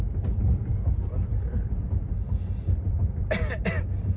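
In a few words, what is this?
cough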